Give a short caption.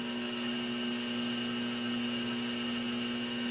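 Electric pottery wheel motor humming steadily while it spins.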